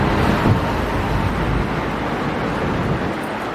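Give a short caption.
City street ambience: a steady wash of road traffic, with passers-by talking in the latter part.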